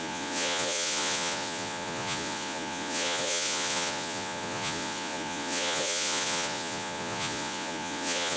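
Vertical form-fill-seal bagging machine running: a steady machine hum, broken four times by a loud hiss about two and a half seconds apart, one per pouch cycle, as the pneumatic sealing jaws work.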